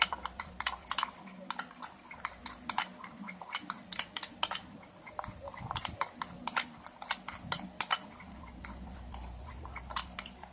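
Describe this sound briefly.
Metal spoon clinking and scraping against a glass bowl while stirring a thick, wet slime mixture.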